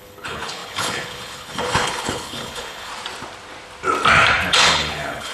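Metal parts being handled, with scrapes and a few knocks. Near the end comes a drawn-out wordless vocal sound from a man, about a second and a half long, with a sharp metallic click in the middle of it.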